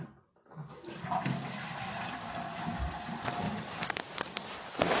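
Toilet flushing: rushing water starts about half a second in and grows louder near the end.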